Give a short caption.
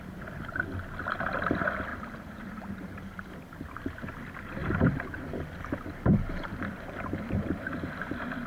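Choppy water splashing and rushing along an Epic V7 surfski's hull.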